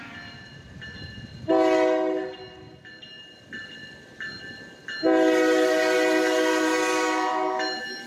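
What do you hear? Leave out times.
Iowa Interstate diesel locomotive's air horn sounding as the train approaches.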